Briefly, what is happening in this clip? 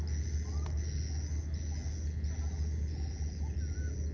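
Outdoor ambience.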